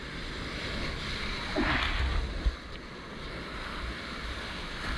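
Whitewater rushing and splashing around a surfboard riding a small breaking wave, with wind buffeting the microphone.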